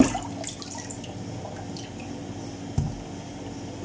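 Tap water running and dripping into a sink, with a few knocks of a plastic tub being handled against the sink: just after the start, about three seconds in, and near the end.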